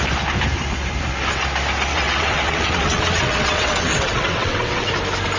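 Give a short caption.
Bulldozer's diesel engine running with a steady low drone, swelling several times into louder stretches of clanking and scraping as the machine works and pushes dirt.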